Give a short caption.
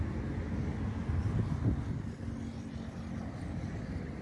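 Steady road traffic noise from a busy multi-lane avenue, cars passing with occasional louder swells.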